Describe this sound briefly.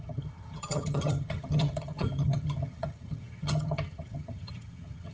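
Irregular metallic clinks and clunks as the gear shafts and shift forks of a Honda B-series manual transmission are worked by hand into the transmission case.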